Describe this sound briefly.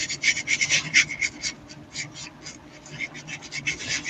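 A small paintbrush rubbing across paper in many faint, quick, irregular strokes.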